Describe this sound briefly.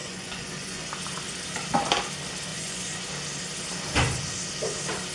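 Processed onion frying in a little oil in a stainless steel pot, a steady sizzle that grows slowly. A stirring utensil knocks against the pot a few times.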